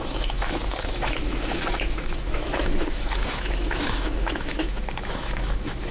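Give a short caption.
Close-up chewing of a mouthful of Burger King cheese triple Whopper: a steady run of small, irregular clicks of mouth and teeth working through the bite.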